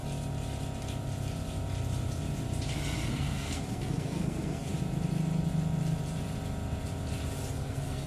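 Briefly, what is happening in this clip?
A machine running steadily in the workshop.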